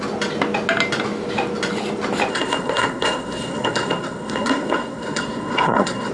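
Light clicking and scraping of a bulb's metal screw base being turned into a black plastic lamp socket, with a louder sharp click near the end.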